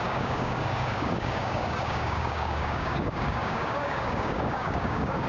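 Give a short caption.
Steady road traffic passing close by, with wind on the microphone.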